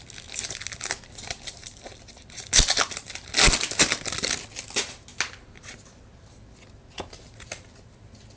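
A 1996 Topps Finest basketball foil pack being torn open, its wrapper crinkling, with the loudest crackles about three and four seconds in. After about five seconds, fainter rustling as the cards are handled.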